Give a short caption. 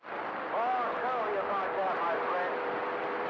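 CB radio receiver opening up on a keyed carrier.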